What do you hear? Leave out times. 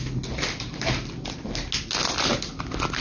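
A child biting and chewing a freeze-dried Earth gummy candy: an irregular run of crisp crunching and crackling as the hard, dried jelly breaks up in the mouth.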